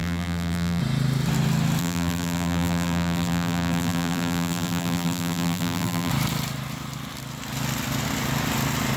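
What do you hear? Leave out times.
Cub Cadet CC30H rear-engine riding mower running steadily while mowing and bagging leaves, its engine note holding even.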